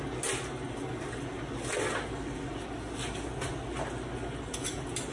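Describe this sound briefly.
Light kitchen clatter: several short knocks and clinks of utensils and cookware.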